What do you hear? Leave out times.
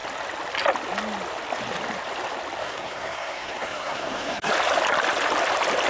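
Shallow stream running over rocks, with splashes and the odd knock of stones as hands work in the water.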